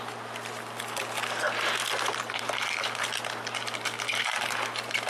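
Foil wrapper of a Topps Chrome baseball card pack being torn open and crinkled by hand: a dense papery crackle, heaviest in the middle and again in a short burst near the end.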